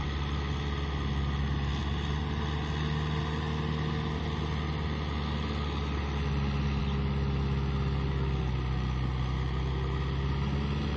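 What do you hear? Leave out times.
Kubota M6040 SU tractor's four-cylinder diesel engine running steadily under load as it pulls a rotary cultivator through wet rice-paddy mud. The engine note wavers gently up and down as the load changes.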